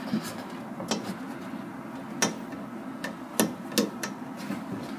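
Several sharp, irregular clicks and taps as fingers work a rubber O-ring loose from around the quartz sleeve at the end of a stainless-steel UV disinfection chamber, the loudest in the second half.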